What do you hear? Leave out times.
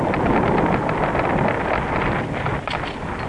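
Wind and road noise rushing over the microphone of a camera on a moving bicycle, with a steady scatter of small clicks and rattles from the bike on the pavement.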